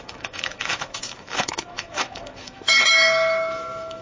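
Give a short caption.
Clear sticky tape crackling as it is dabbed on and pulled off a cotton t-shirt to pick up lint, a quick run of small crackles and peels.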